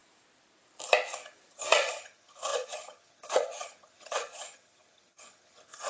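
Chef's knife slicing a green bell pepper into thin strips on a wooden cutting board, each cut crunching through the pepper and tapping the board. The cuts come roughly one a second, with a short pause near the start.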